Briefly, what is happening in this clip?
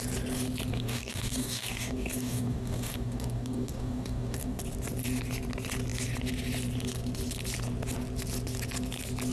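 Close-up handling of a deck of playing cards and its card box: dense crinkly scratching, rustling and tapping.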